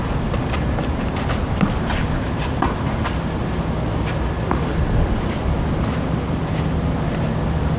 Cedars Tennis Resort, Longboat Key, Florida, USA - Cedars Tennis Resort
Recording of tennis on the terre battue.
26 March, ~13:00